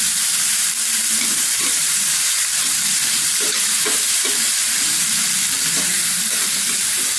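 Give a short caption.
Sliced tomatoes and onions frying in plenty of hot oil in a frying pan.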